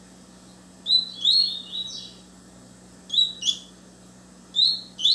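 Caged double-collared seedeater (coleiro) singing: three short phrases of quick, high, falling notes, the first about a second in, the next midway and the last near the end. A faint steady hum runs underneath.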